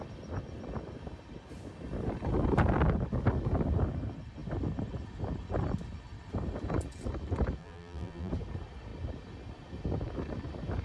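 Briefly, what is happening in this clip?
A passenger train running along the line, heard from on board. Heavy, gusty wind buffets the microphone and comes and goes in uneven surges.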